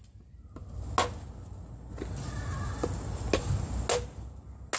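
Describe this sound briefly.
SOG FastHawk tomahawk chopping thin kindling strips off the edge of a pine 1x6 board: sharp knocks and cracks as the blade strikes and the wood splits. A few spaced strikes.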